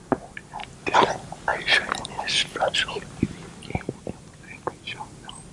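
Hushed whispering, with a few faint clicks in between.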